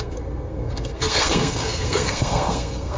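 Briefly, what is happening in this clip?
Page of a picture book being turned by hand.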